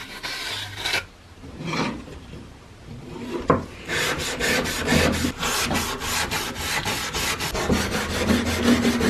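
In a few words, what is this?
abrasive pad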